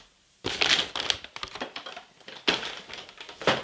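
Rummaging through bagged plastic kit parts in a cardboard box: plastic bags crinkling and rustling, with a few sharp knocks, the loudest near the end.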